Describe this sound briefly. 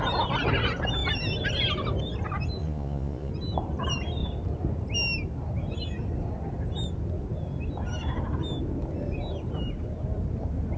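Gulls calling in short squawks around a flock of gulls and pigeons being fed.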